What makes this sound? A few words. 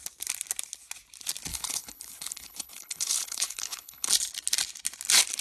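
card pack wrapper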